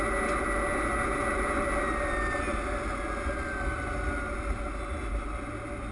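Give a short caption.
Boeing 767 landing heard from the cockpit.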